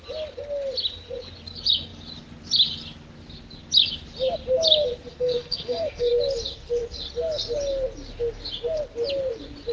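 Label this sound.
birds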